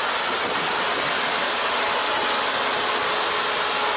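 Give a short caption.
Rice combine harvester working through standing rice, its engine and cutting and threshing gear making a steady loud noise.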